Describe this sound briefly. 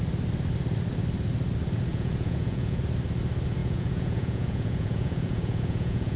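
Bored-up Yamaha Mio scooter on the move: a steady low rumble of engine and road noise.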